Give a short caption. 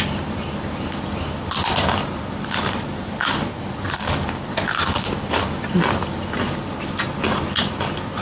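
Close-up crunching and chewing of crisp raw green sweet pepper: a few sharp clicks.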